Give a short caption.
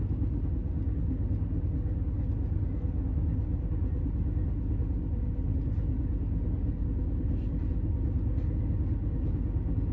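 Steady low rumble of a train, loud and continuous, with a faint steady hum above it.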